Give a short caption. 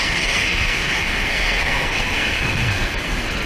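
Steady outdoor background of nearby road traffic.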